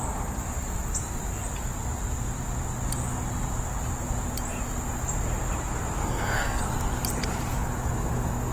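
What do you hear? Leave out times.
Steady high-pitched insect chorus, one even note held throughout, with a few scattered short clicks.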